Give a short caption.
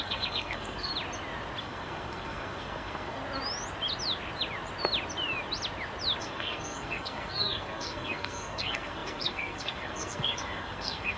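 Low, steady hum of honeybees from beehives, with many birds chirping over it in short, quick high notes throughout.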